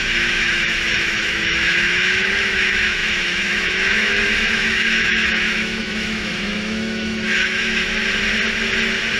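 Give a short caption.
Snowmobile engine running steadily at riding speed.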